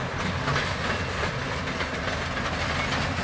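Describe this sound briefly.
Trains passing close by.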